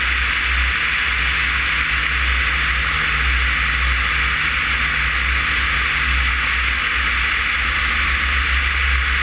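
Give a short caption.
Cessna 140 engine running with strong wind rush over an outside-mounted microphone as the ski plane comes in low over a frozen lake to land.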